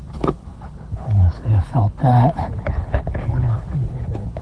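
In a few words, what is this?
digging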